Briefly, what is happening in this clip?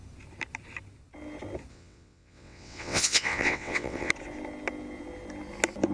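Scattered clicks, knocks and scraping in a small room.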